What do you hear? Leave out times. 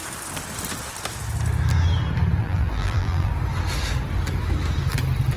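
Wind and road noise picked up on a camera filming from a moving bicycle: a rushing, fluttering noise.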